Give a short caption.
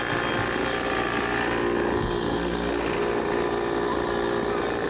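Comer 50cc two-stroke kart engines idling together, a steady buzz that holds level throughout.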